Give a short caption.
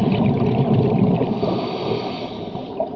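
Scuba diver breathing through a regulator underwater: slow breaths, each a short hiss as air is drawn in and a longer, louder bubbling as the exhaled air escapes, a few times over.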